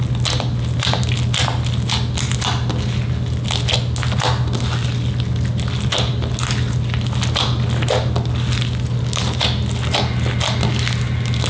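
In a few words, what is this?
slime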